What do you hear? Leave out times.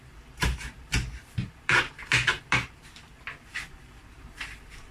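Kitchen knife chopping red peppers and onion on a wooden cutting board: quick runs of sharp knocks of the blade on the board, with short pauses between runs.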